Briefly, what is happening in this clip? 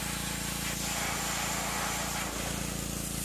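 Pressure washer running, its motor humming steadily under the hiss of the water jet hitting a car wheel and tyre.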